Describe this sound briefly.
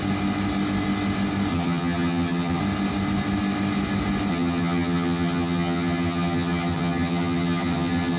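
Carrier 38QCA065 outdoor condensing unit, about 30 years old, running steadily with its compressor and condenser fan on: a constant low hum.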